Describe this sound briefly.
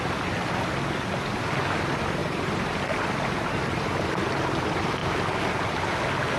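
Steady river ambience: wind and water wash with the low hum of a boat engine running, broken by a few faint sharp clicks.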